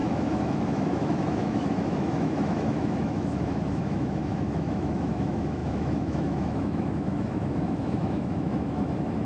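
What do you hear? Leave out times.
Steady drone of an airliner cabin in flight: engine and airflow noise heard inside the passenger cabin, unchanging throughout.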